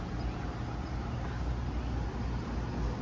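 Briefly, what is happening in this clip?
City street traffic: a steady low rumble of passing motor vehicles.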